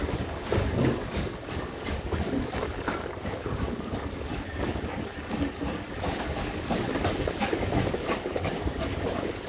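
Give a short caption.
Steam locomotive Pendennis Castle, a GWR Castle-class 4-6-0, hauling the train, heard from a carriage window close behind it: steam hiss and wheels clattering over the rails.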